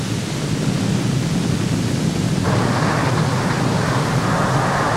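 Steady low rushing roar of the fire-fighting scene on the carrier's flight deck. A brighter hissing rush joins about two and a half seconds in.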